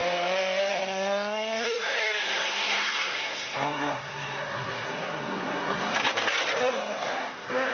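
Historic rally cars at full race pace on a tarmac stage: a white rally car's engine revving up and down through a hairpin, then a yellow Porsche 911's flat-six taking over at about four seconds, climbing through the revs. There are a few sharp cracks about six seconds in.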